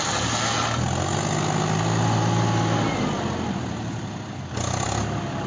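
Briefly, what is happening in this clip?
Mahindra 265 DI tractor's three-cylinder diesel engine revving hard under load as the tractor, stuck in mud, strains to pull a heavily loaded trolley.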